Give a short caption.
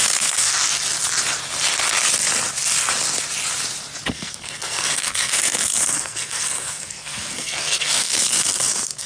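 Dry floral foam cubes dusted with gym chalk being squeezed and crumbled by gloved hands.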